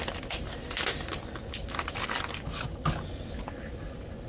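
Clear plastic wrapper around a wax melt cake crinkling as it is handled: scattered sharp crackles, the loudest about half a second in, with others about a second and three seconds in.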